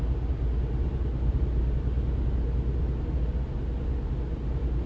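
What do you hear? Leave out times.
MAN Lion's Intercity LE 13 bus under way, heard inside the cabin from the rear seats: a steady, deep engine drone mixed with road noise.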